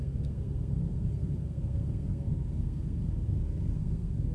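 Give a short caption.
Low, steady rumble of tyre and engine noise heard inside a moving car's cabin.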